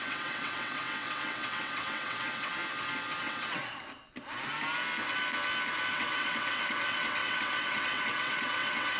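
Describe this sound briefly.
Toy AEG washing machine's small electric motor turning the drum with a steady whine.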